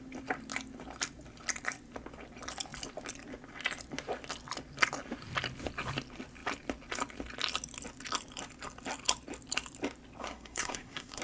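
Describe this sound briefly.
Close-miked chewing and biting of sausages, their casings snapping, with many quick, irregular wet clicks and crunches from the mouth.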